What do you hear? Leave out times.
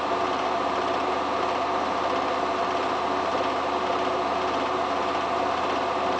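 Hotpoint Ultima WT960 front-loading washing machine in a fast spin: the drum and motor run at a steady high speed, a constant whine of several tones over a rushing hiss.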